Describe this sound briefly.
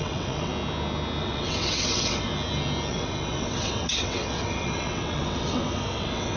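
Cordless electric hair trimmer running with a steady faint hum as it tapers hair at the nape.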